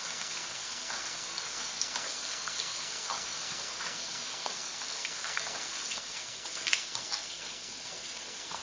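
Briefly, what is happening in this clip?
Chicken pieces sizzling in hot oil in a karahi: a steady frying hiss with scattered small pops and crackles.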